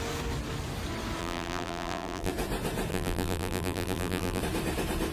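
Loud, steady heavy-machinery drone with a low rumble. About two seconds in it switches abruptly to a rapid, even pulsing engine sound from an excavator's engine working on demolition.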